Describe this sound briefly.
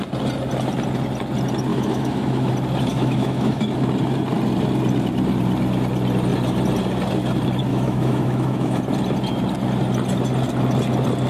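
Mahindra 575 DI tractor's four-cylinder diesel engine running steadily under load while driving a rotavator through the soil, with the rotavator's blades churning the earth.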